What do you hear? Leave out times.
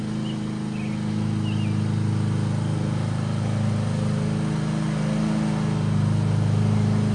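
Steady low motor hum with several even overtones that swells a little in level, with a few faint high chirps now and then.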